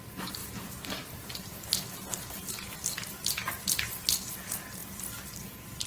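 Irregular light clicks and taps on a hardwood floor, several a second at the busiest, from a small animal scrabbling and a hand moving quickly over the boards.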